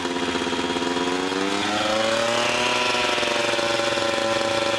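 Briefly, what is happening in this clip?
Tuned Piaggio Ciao 50 cc two-stroke moped engine on its first run, warming up through a Simonini expansion chamber exhaust, kept running on the throttle because it will not idle yet.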